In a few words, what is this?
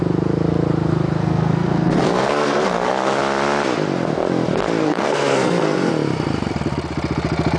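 ATV engine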